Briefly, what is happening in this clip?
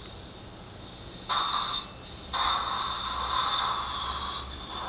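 Implant surgical handpiece drilling the implant site through a guide template, making a rough, noisy whir. It comes in two stretches.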